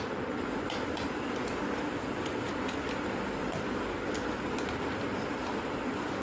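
Scattered small sharp clicks of a camera's plastic body being handled and worked apart by hand, the loudest about three and a half seconds in, over a steady background hum.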